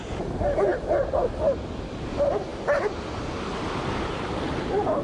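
A dog barking and yipping in short bursts over steady breaking surf, the sharpest bark about two and a half seconds in.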